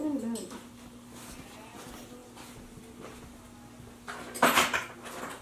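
A domestic cat meows once, a short rising and falling call about half a second in, over a steady hum. Near the end comes a short, loud noisy burst.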